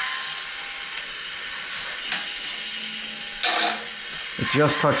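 Woodland Mills bandsaw blade sharpener cycling with only its drive running and the grinding wheel off, a dry run to check that the grinder just touches each tooth. A steady motor hum runs throughout. There is a sharp metallic clack a little past halfway, then a run of quick ratcheting strokes near the end.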